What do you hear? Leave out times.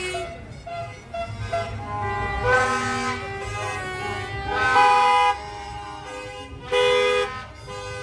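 Car horns honking over and over in the slow traffic.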